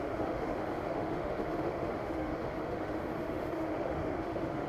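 Steady engine drone of an airliner heard from inside the cabin.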